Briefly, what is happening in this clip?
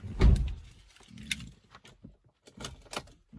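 Rustling and clunks of someone climbing into a car's driver's seat.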